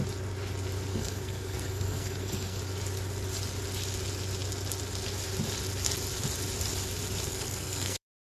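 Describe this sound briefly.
Minced meat frying in oil in a karahi, sizzling steadily, with the spatula scraping and tapping against the pan as it is stirred, over a steady low hum.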